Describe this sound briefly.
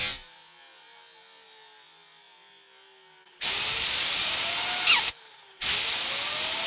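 Full ceramic ball bearing spun to high speed in five loud hissing bursts that start and stop suddenly.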